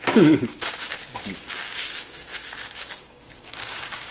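A short voice sound, then a hand handling something close to the microphone: rustling and crinkling for about two and a half seconds. It breaks off briefly and comes back near the end.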